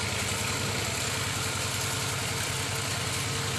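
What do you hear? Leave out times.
2015 Harley-Davidson Softail Deluxe's air-cooled Twin Cam 103 V-twin engine idling steadily in neutral.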